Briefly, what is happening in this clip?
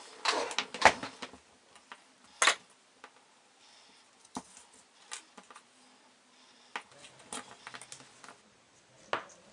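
Close handling sounds of hands working thread and a needle on a workbench: scattered small clicks and taps.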